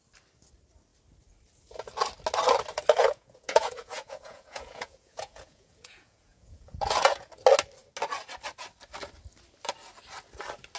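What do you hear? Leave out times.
Metal ladle scraping and clinking against a steel cooking pot as thick tomato meat sauce is stirred and scooped out, in several short clusters of scrapes and knocks.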